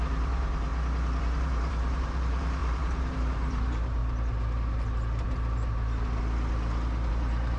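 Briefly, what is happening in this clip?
Fiatagri 100-90 tractor's six-cylinder diesel engine running under way, heard from inside the cab.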